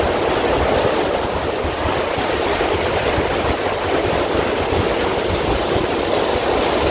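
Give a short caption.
Ocean surf breaking on a sandy beach: a steady, continuous wash of noise.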